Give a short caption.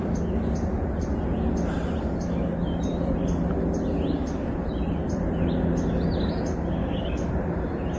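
Songbirds chirping: a fast run of short, high chirps that keeps repeating over a steady low background hum.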